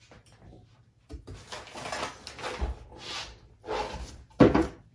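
Handling of a cardboard box and its foam packing: rustling and scraping with short knocks, and a sharp knock near the end.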